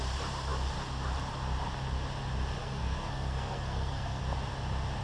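Steady low rumble of wind and handling noise on a moving camera's microphone.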